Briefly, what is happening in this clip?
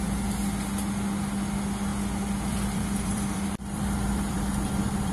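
Boeing 777-200ER cabin noise while taxiing: a steady engine hum with a low drone and airflow hiss, not rising as in a take-off roll.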